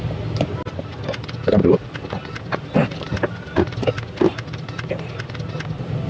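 Handling noise while speaker leads are connected to a small amplifier board: scattered clicks and knocks, a handful of sharper ones between about two and five seconds in, over a faint low hum.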